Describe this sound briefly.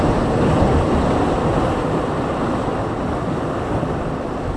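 Sea surf breaking and foaming among shoreline boulders.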